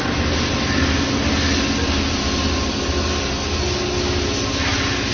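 A steady, unbroken mechanical drone with a low hum under a broad hiss.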